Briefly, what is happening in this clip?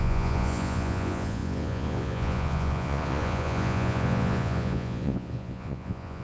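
Motorcycle ride in traffic close behind a tank truck.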